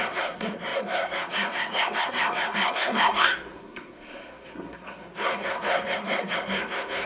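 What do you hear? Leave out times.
Round chainsaw file rasping back and forth in the spiral grooves of a wooden lathe spindle, smoothing out the marks of the coarser file. Rapid, even strokes come in three long spells broken by short pauses.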